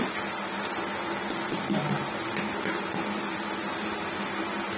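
Light clicks and knocks of a stainless steel colander as drained boiled rice is tipped and shaken out of it into a cooking pot, about half a dozen scattered through the middle, over a faint steady hum.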